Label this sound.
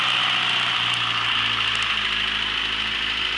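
car engine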